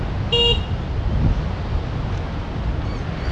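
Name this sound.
horn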